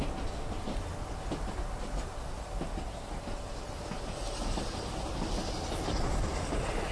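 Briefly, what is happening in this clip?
Passenger train running on the track, heard from inside a carriage: a steady rumble with clatter of the wheels.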